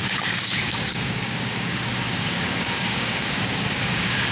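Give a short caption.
River water running and trickling steadily.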